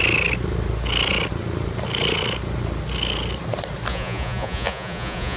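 Domestic cat purring close to the microphone: a steady low rumble that swells in a rhythm about once a second. Two short sharp clicks, about a second apart, come in the second half.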